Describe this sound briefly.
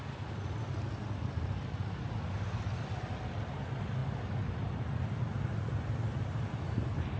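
A car driving through city traffic: a steady low rumble of engine and road noise.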